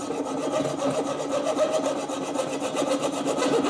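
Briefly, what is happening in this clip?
Hacksaw sawing back and forth by hand through a purpleheart-wood whistle body and the quarter-inch brass tube inside it, cutting the notch for the reed. Steady strokes.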